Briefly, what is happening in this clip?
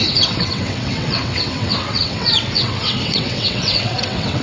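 Bird peeping rapidly.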